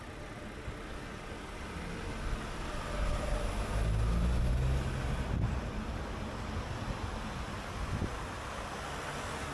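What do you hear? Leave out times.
A car driving in town traffic.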